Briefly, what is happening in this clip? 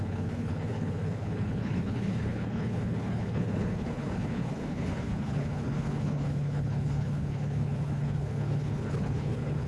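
KiHa 75 diesel railcar running between stations: its Cummins diesel engine drones over a steady rumble of wheels on rail.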